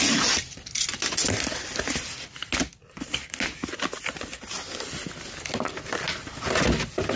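Plastic packaging crinkling and tearing as an item is unwrapped by hand, in an irregular run of rustles with a few sharper crackles.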